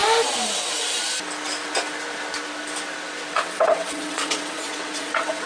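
A handheld power sander with a round sanding disc running across a wooden tabletop, its motor whine wavering under load, cuts off abruptly about one and a half seconds in. Then a brush spreads oil finish on the wood, with soft rubbing strokes and a few sharp clicks and taps, a cluster of them about three and a half seconds in.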